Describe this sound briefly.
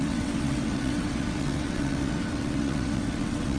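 Oil-free screw air compressor running loaded: a steady, unchanging machine hum with a strong low tone and an even hiss of air over the top.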